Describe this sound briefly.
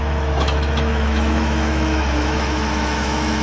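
Diesel engine of a Cat 310 excavator running at a steady speed as its arm and bucket lift away from the tank.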